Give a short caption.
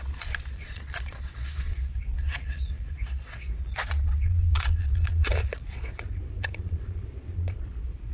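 Irregular plastic clicks, taps and crackles from AA batteries being pressed into a plastic RC transmitter's battery compartment and the cover handled, with grass rustling against the hands. A brief low rumble comes late on.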